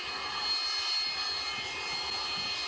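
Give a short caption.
Jet-engine snow blower on a subway work train running steadily with a high, even whine as it blasts snow off the tracks.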